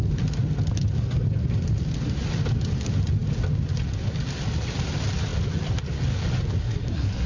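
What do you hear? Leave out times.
Heavy rain pelting the roof and windshield of a moving car, heard from inside the cabin, with many sharp drop impacts over the steady low rumble of the car and road.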